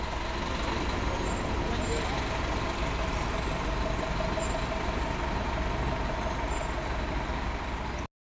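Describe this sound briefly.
Steady city street traffic noise.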